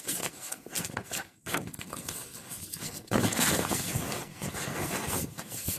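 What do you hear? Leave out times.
Rustling, scraping handling noise close to a phone's microphone.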